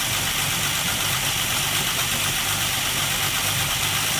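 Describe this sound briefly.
Armstrong Siddeley Sapphire 346 straight-six engine idling steadily and evenly, freshly filled with coolant so it can keep running.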